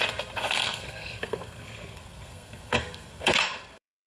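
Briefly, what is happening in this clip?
Ears of corn and a plastic vacuum-sealer bag being handled: irregular clicks, knocks and light rustling.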